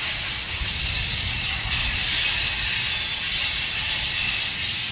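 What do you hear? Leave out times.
Tank cars of a freight train rolling past.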